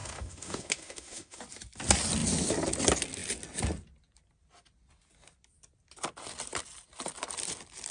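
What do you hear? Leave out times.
Hands rummaging through a cluttered drawer of packaged items: plastic packaging crinkling and small boxed and bagged hardware rattling and knocking, in fits and starts.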